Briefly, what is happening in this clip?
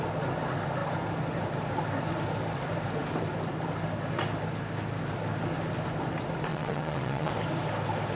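A steady low rumbling drone with a hiss over it, unchanging throughout, with a couple of faint clicks.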